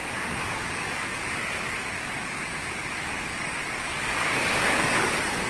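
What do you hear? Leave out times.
Ocean surf breaking and washing up a sandy beach, with wind rumbling on the microphone.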